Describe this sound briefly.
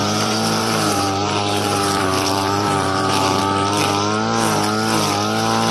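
Engine-driven brush cutter running at high speed.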